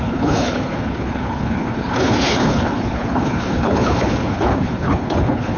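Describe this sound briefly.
Mack split-body side-loading garbage truck running at the curb.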